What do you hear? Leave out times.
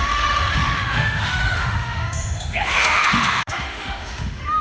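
A basketball bouncing and dribbling on a hardwood gym floor, echoing in the hall, over spectators' and players' voices calling out.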